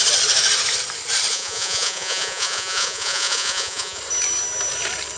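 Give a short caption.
Radio-controlled scale crawler trucks driving through mud: a steady whir of their small electric motors and gearing.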